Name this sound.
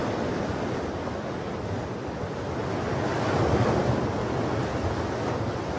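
ocean waves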